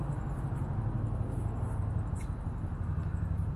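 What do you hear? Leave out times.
City street ambience: a steady rumble of road traffic.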